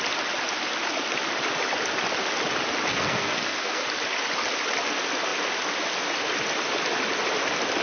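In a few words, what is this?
stream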